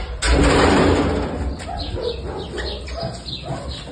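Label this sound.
puppy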